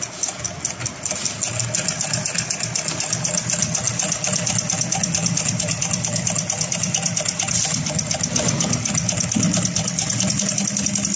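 HighTex 7560N double-needle walking-foot industrial sewing machine running steadily, sewing a lap seam with a rapid, even clatter of needle strokes. It picks up in loudness about one and a half seconds in.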